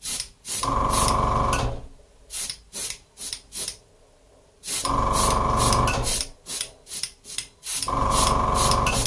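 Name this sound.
airbrush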